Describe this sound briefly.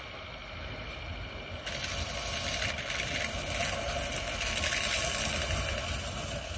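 Small modelling tool scraping a miniature clay vase as it spins on a mini potter's wheel.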